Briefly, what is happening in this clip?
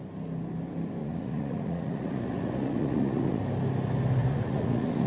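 A motor vehicle's engine, a low steady hum growing steadily louder as it approaches.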